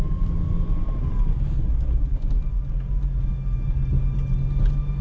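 Steady low rumble of a car's engine and tyres on the road, heard from inside the cabin while driving, with a few faint clicks.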